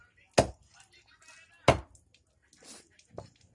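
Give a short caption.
A large knife chopping a fish into chunks.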